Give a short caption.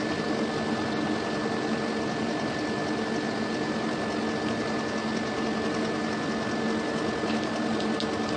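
Metal lathe running with a steady mechanical hum and whine.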